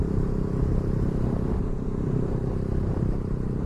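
Yamaha MT-15's single-cylinder engine, fitted with an Akrapovic exhaust with its dB killer removed, running steadily at a light cruise in fifth gear.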